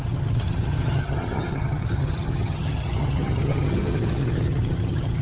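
Porsche 911's flat-six engine running at low revs as the car creeps across cobblestones, a low steady drone that grows louder toward the end.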